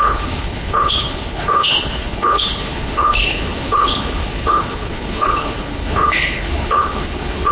Stalingradlaan, Brussels, Belgium - dripping tap
dripping tap, kitchen at Stalingradlaan, saturday morning
(Sony PCM D50)
Région de Bruxelles-Capitale - Brussels Hoofdstedelijk Gewest, België - Belgique - Belgien, European Union, June 2013